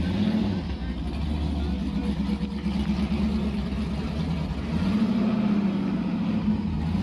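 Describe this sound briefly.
A rock buggy's 650 hp LS1 V8 revving up and down in repeated bursts under load as it crawls up a rock ledge.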